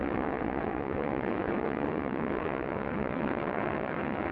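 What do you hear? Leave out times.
Heavy jet airliners on landing approach: loud, steady jet engine noise.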